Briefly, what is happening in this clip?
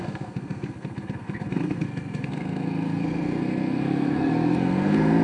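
Vespa P200E scooter's two-stroke single-cylinder engine running at low speed with a rapid pulsing putter.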